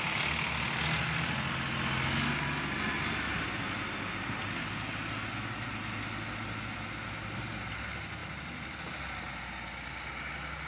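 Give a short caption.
Diesel engines of an excavator and farm tractors running steadily.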